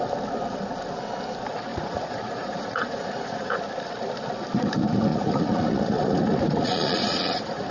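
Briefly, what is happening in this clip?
Scuba diver breathing through a regulator underwater.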